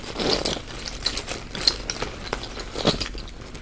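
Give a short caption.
A fabric backpack being handled close by, rustling and scraping irregularly, with keychains on it jangling and a few sharp clicks.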